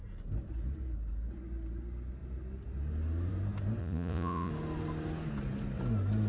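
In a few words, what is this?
car engine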